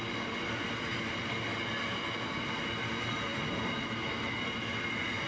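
Empty AHAY grain hopper wagons rolling past close by: a steady rumble of steel wheels on rail, with constant high ringing tones over it.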